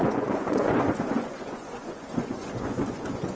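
Thunder rumbling over steady rain. The rumble swells about a third of half a second in and slowly dies away.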